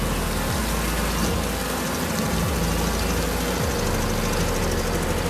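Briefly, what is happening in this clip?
Stump grinder running, its cutting wheel grinding the last of a tree stump down into wood chips; a steady, loud mechanical noise.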